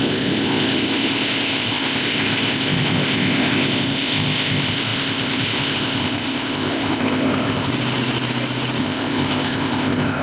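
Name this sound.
pulling tractor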